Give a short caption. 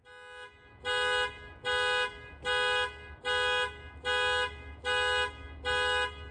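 Aerial firework shell exploding inside an HDPE mortar tube: a sharp bang.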